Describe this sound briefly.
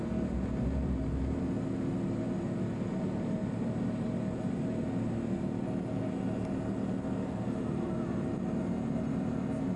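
Airbus A380 cabin noise during the climb after take-off: a steady drone of the Engine Alliance GP7200 turbofans and rushing air.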